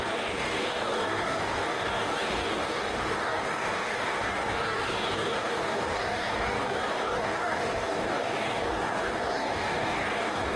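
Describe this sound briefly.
Handheld gas torch burning with a steady rushing roar, its flame played over the wooden sign to scorch the surface.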